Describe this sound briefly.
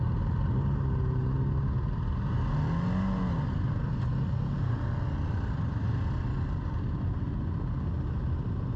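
BMW G310GS single-cylinder motorcycle engine heard from the rider's seat.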